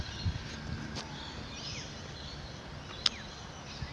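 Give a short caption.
Birds chirping now and then in the background, short high calls scattered through.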